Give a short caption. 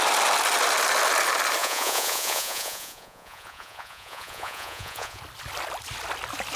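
Plastic wheels of a big toy car-carrier truck, loaded with die-cast minicars, rolling over a dirt path.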